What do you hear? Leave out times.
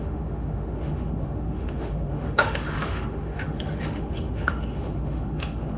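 A man chewing a mouthful of ribeye steak with his mouth closed: soft, faint, wet chewing clicks.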